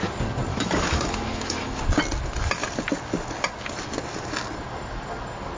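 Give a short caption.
Metal serving spoon clinking and scraping against a stainless steel mixing bowl while salad is tossed.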